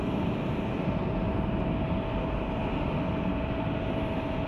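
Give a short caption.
Boeing 777-200ER's two Rolls-Royce Trent 895 turbofans at climb thrust just after takeoff.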